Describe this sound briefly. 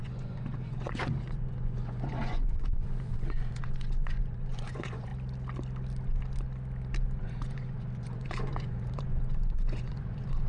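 Dungeness crabs being cleaned by hand: an irregular run of sharp cracks and snaps as the shells are broken apart, with a few wet splashing sounds. A steady low hum runs underneath.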